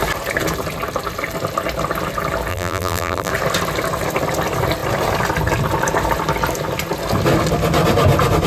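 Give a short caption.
Liquid pouring and sloshing into a pot of simmering beef pulao base.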